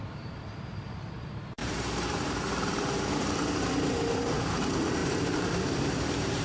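Steady outdoor background hum of distant traffic, with no clear single event. It jumps abruptly louder and fuller about two seconds in.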